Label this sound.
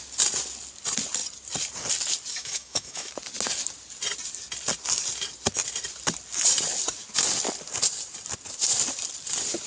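digging tool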